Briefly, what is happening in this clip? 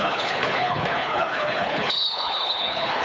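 Gymnasium crowd voices and chatter during a basketball game, with the ball bouncing on the hardwood court.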